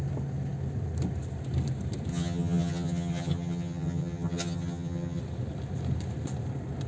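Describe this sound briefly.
Car engine and road noise heard from inside the moving car.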